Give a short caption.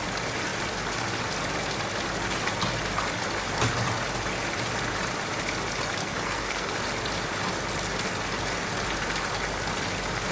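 Steady hiss and patter of water falling onto a pond's surface, with small scattered splashes and no change throughout.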